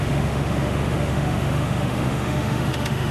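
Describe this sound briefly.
Car driving.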